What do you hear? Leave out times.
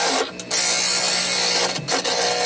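Fast-forwarded sound of a carbide turning tool cutting a spinning ash bowl blank on a Laguna lathe: a loud rushing scrape in repeated passes, each cut off briefly as the tool lifts.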